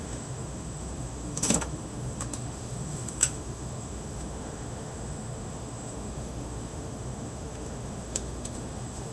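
Power supply wiring harness and connectors being handled: a short rattle about one and a half seconds in, a sharp click about halfway through the first half, and a lighter click near the end, over a steady faint high-pitched whine and low hum.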